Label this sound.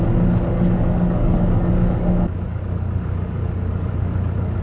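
tractor engine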